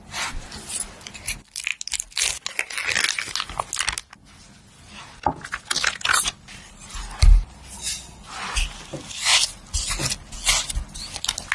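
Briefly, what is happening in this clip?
Close-miked kitchen food-handling sounds: crisp crackles and clicks.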